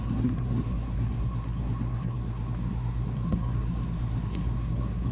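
Steady low electrical hum with a faint steady high tone, and a few soft computer mouse clicks.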